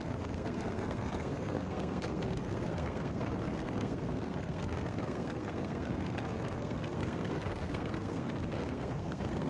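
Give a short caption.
Passenger train carriage running at speed, its wheels rumbling on the rails with a loud rush of wind at an open window at the rear of the train.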